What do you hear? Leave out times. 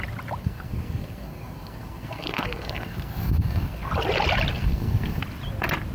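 Shallow muddy water sloshing and splashing as a barefoot person wades and gropes in it by hand, in a few short bursts, with a couple of sharp clicks among them.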